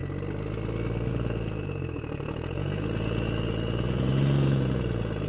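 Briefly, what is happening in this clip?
Tractor-like engine running with a steady low drone and a high whine that rises and falls.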